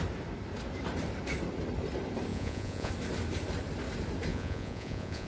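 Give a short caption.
Freight train of container flat wagons rolling past: a steady rumble of wheels on rail, with irregular clicks and knocks as the wheels run over rail joints.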